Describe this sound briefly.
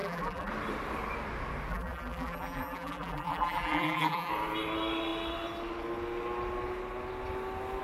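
A road vehicle running.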